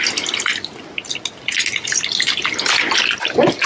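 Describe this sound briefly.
Bunches of red and white grapes being crushed in a plastic tub by bare feet and hands.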